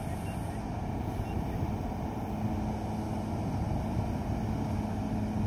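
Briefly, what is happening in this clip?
Heavy diesel engines of a Komatsu PC1250 hydraulic excavator and a Komatsu HD465 dump truck running steadily while the excavator loads the truck with soil. The sound is a deep, continuous rumble.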